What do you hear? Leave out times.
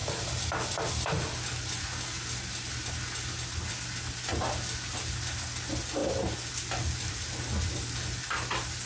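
Wooden spatula stirring and scraping an eggplant and egg mixture in a frying pan over a steady sizzle.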